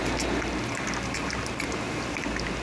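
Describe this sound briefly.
Mother dog licking and chewing at her newborn puppy just after whelping: faint, irregular wet smacking and clicking.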